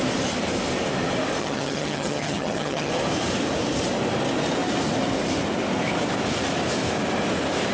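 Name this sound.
freight train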